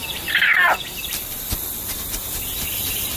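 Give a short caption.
Outdoor grassland ambience.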